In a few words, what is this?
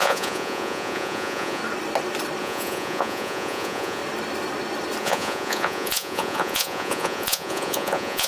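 hum and wood knocks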